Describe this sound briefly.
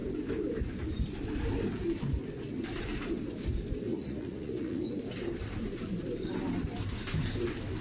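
A flock of domestic pigeons cooing, many calls overlapping in a steady low warble with no pause.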